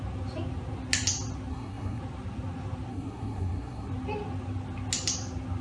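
Two sharp clicks about four seconds apart, each a quick double click, over a low steady hum.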